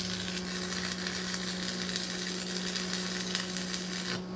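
Stick welding on a steel frame seam: the arc crackles and sizzles steadily, then cuts off abruptly about four and a half seconds in as the bead is stopped. A steady hum runs beneath throughout.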